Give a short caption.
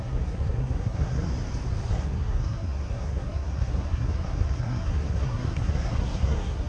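Motorcycle engine idling at a standstill amid busy city traffic, a steady low rumble with passing vehicle noise.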